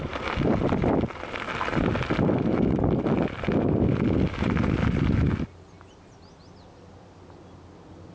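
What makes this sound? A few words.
wind noise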